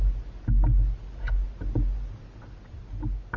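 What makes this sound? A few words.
kayak hull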